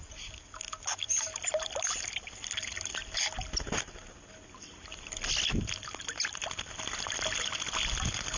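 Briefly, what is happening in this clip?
Starlings bathing in a shallow stone birdbath: irregular splashing and wing-flapping in the water close to the microphone.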